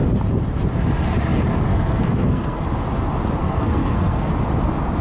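Steady low rush of wind over a chest-mounted action camera's microphone while cycling on a mountain bike, with road noise beneath it.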